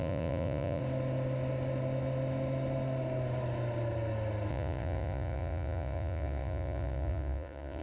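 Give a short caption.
Suzuki GSX-R 750 inline-four engine heard from on the bike.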